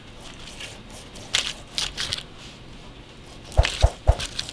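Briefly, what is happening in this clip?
Baking paper crinkling and rustling as a silicone pastry brush works glaze over rolls on a baking tray.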